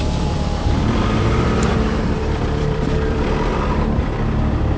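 Car engine running with a steady low hum and road noise, heard from inside the cabin while driving.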